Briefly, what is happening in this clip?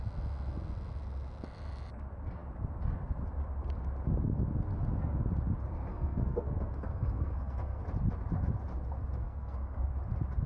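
Black beef cattle shuffling and stepping in a muddy pen: irregular dull thuds over a steady low rumble, with no calls.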